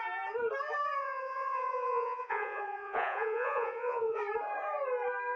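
Two Siberian huskies howling together in long, wavering notes that overlap, each held for a few seconds before breaking and starting again.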